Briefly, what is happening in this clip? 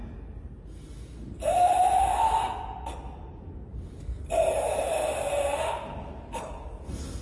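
Forceful ibuki breathing of Sanchin kata.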